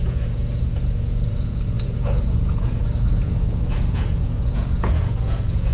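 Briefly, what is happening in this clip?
A steady low rumble.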